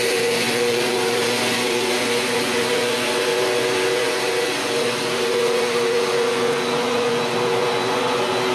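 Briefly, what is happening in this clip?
Backpack leaf blower's engine running at a steady speed: a constant droning hum with the rush of air from the blower wand.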